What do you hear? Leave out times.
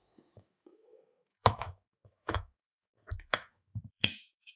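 Close-up eating sounds: a fork clinking and scraping on a plate, with short crunches, in scattered bursts separated by brief gaps.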